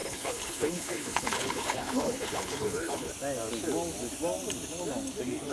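Live-steam model Ivatt 2-6-2 tank locomotive hissing steadily with escaping steam, with a few light clicks about a second in.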